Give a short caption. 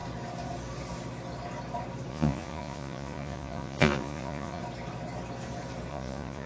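Steady rush of water running into a sink, with a few sharp clicks scattered through it.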